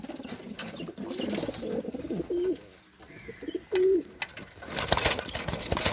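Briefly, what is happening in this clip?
Pigeons cooing.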